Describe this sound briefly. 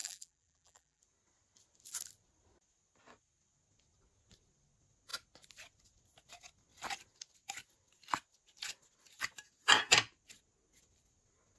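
Slime being stretched, folded and squeezed by hand, giving irregular sticky clicks and crackling pops, with the odd click of a plastic container being handled.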